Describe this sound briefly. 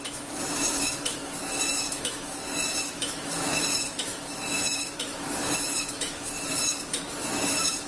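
Automatic poultry cut-up line running.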